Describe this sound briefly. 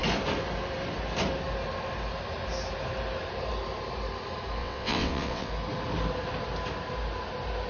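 A kitchen appliance humming steadily with a low pulsing rumble, broken by three sharp knocks.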